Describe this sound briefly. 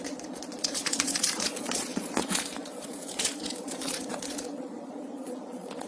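A cat's claws scrabbling and scratching at a woven fabric cover as it rolls and wrestles while playing with a fur toy mouse.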